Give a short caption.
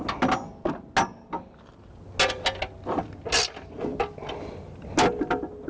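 Metal clanks, clicks and knocks from the steel parts of a three-point hitch being handled by hand as a finish mower is unhitched from a skid steer's three-point adapter. The knocks come irregularly throughout, some of them sharp.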